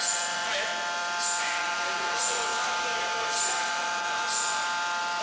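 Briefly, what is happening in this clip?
Electric-upsetting forging machine, a hydraulic press with resistance heating, running.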